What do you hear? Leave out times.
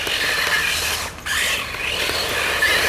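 Radio-controlled buggy's motor whining as it is driven around, the pitch rising and falling with the throttle and dropping out briefly a few times, over the hiss of its tyres on the court.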